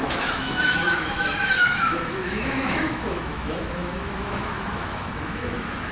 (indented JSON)
{
  "title": "Lithuania, in soviet cars museum",
  "date": "2019-10-26 10:40:00",
  "description": "there's old soviet cars museum near Moletai in Lithuania. the cars from it were used in \"Chernobyl\" series.",
  "latitude": "55.12",
  "longitude": "25.33",
  "altitude": "197",
  "timezone": "Europe/Vilnius"
}